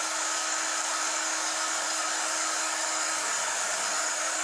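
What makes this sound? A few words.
belt sander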